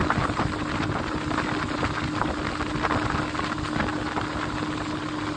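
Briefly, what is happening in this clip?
Motorboat engine running with a steady hum, with wind rushing and buffeting the microphone in gusts.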